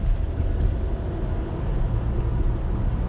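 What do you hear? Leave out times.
Car driving through city streets in the rain.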